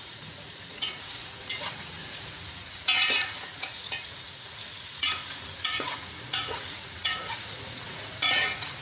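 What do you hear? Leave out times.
Sliced onions sizzling in hot oil in a metal pot.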